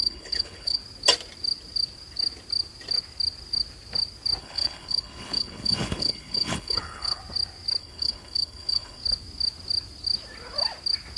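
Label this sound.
cricket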